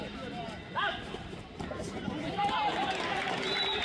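Several voices of kabaddi players and spectators shouting and chattering over one another: a sharp call at the start, a rising shout about a second in, and busier overlapping voices from about two and a half seconds on.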